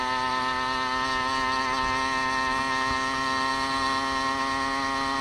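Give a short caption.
Small two-stroke engine of a motorized bicycle running under way.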